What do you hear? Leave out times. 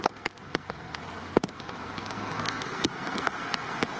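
Rain falling on a hard surface close by: a dense, steady hiss with many separate drop hits.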